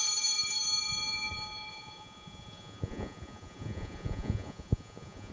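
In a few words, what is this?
altar bell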